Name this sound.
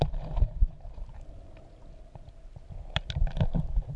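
water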